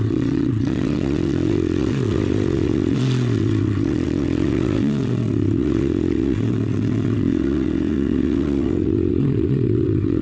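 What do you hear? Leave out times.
Pit bike with a 140cc YX single-cylinder four-stroke engine, ridden off road, its revs rising and falling over and over.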